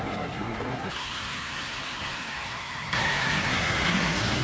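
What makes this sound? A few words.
roller test stand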